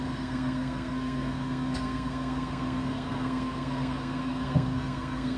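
Steady low machine hum, with a faint tick about five seconds in.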